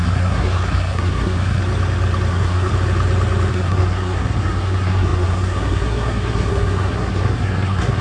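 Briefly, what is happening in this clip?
Diesel engines of small crawler bulldozers running steadily as they push soil, a loud low hum.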